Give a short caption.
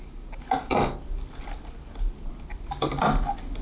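A mixing utensil knocking against a glass bowl while stirring a thick, wet slime mixture.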